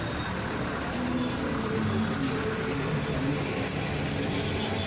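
Engines of decorated rally trucks running as they drive past, over a steady din of street noise.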